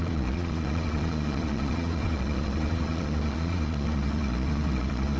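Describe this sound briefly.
ATV engine idling steadily close to the microphone, an even low hum with no revs.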